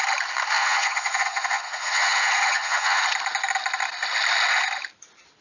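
Loud, dense rattling and scraping made of rapid clicks, stopping about five seconds in.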